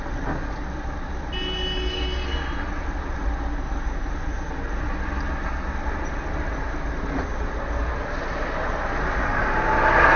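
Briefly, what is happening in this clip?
Car engine and traffic noise heard from inside the cabin.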